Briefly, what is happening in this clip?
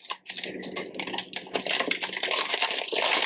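Plastic packaging crinkling and rustling as it is handled, a continuous crackly rustle with many small clicks.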